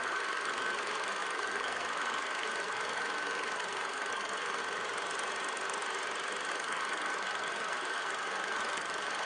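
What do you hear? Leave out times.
8mm film projector running: a steady mechanical whir and clatter with a constant high whine.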